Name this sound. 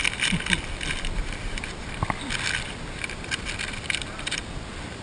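water lapping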